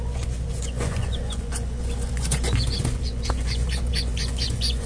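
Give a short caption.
Balão GSB chicks peeping.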